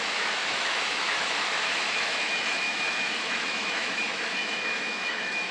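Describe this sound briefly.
O gauge model trains running on three-rail track: a steady rolling rumble of wheels and locomotive motors.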